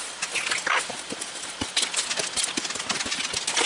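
Paper and card handled on a tabletop: light rustles and a few soft taps, the loudest about a second in.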